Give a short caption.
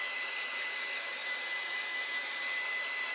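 Hair dryer running steadily over a wet watercolour painting to dry it: a steady rush of air with a high motor whine.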